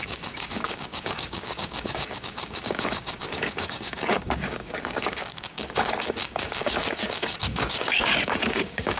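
Pencil graphite scraped rapidly back and forth on rough asphalt, in quick even strokes of about eight a second. The strokes pause briefly about four seconds in, then resume and grow louder near the end.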